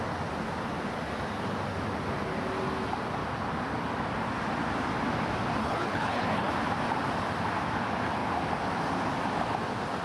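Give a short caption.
Steady road traffic noise from a stream of cars and SUVs driving past close by on a bridge roadway.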